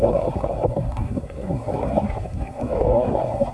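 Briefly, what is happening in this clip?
Muffled underwater water noise picked up through a camera housing just below the surface: a continuous low rushing with gurgling, bubbling crackles and a few louder swells as the swimmer moves.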